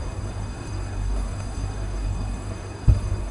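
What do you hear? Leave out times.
Flour and yeast being mixed by hand in a glass bowl.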